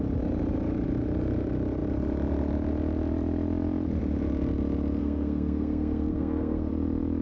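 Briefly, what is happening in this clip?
Suzuki DR-Z400 supermoto's single-cylinder engine with a loud exhaust, pulling away under steady acceleration, its pitch rising slowly.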